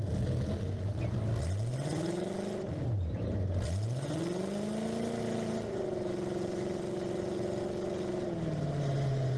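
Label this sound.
car engine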